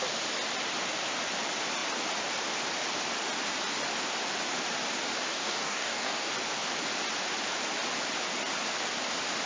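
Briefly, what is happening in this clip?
Small waterfall pouring down a rock face and splashing over rocky cascades, heard close up as a loud, steady rush of water.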